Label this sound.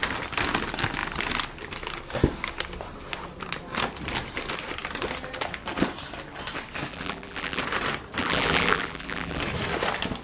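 plastic bag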